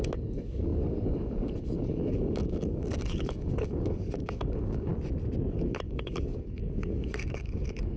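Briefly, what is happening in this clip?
Wind buffeting the camera microphone as a steady low rumble.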